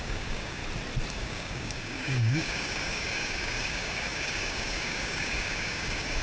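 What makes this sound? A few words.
stream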